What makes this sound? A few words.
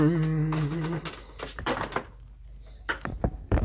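handling noise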